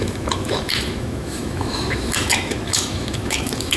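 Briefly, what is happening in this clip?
A person chewing and biting into fried chicken wings.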